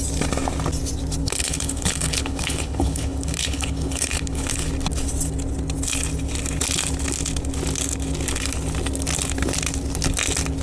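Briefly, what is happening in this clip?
Fingers crushing soft reformed dyed gym chalk: powdery crumbling and crackling.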